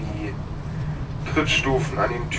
hagen, die unterste Trittstufe - trittstufe 3
28.12.2008 19:23 ICE Berlin -> Köln
Hauptbahnhof, Deutschland, 28 December 2008, 19:23